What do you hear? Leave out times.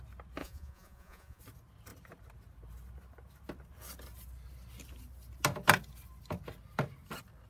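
Ratchet wrench and socket clicking irregularly as a bolt is run in.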